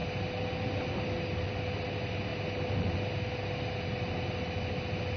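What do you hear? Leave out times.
Vacuum cleaner motor running steadily and loudly: a constant rush of air with a steady hum tone over it.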